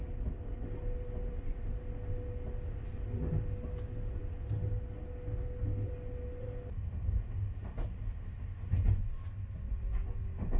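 Sunrise Express 285-series electric sleeper train running, heard from inside the carriage: a constant low rumble with a steady hum that cuts off about two-thirds of the way through. Near the end, sharp clicks of the wheels passing over rail joints.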